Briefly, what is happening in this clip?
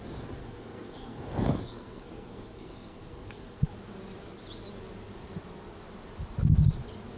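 Honey bees on a comb frame lifted out of a mating nuc, giving a faint steady buzz.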